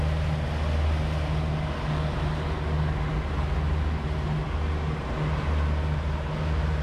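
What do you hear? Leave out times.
Twin Yamaha F200 four-stroke outboard engines running steadily with the boat under way: a low, even drone. The rush of the wake and wind noise run beneath it.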